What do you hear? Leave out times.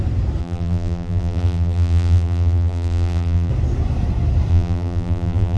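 Steady low rumble of a boat's engine running while under way.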